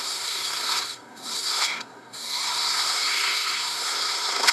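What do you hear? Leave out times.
Detail gouge cutting a spinning maple pepper mill blank on a Jet wood lathe.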